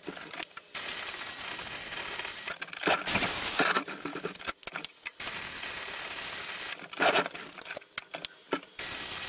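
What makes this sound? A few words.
welding arc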